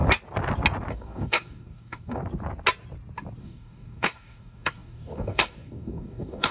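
Hammer blows on a bent lower control arm as it is beaten straight: a string of about nine sharp metallic strikes, one roughly every half second to second.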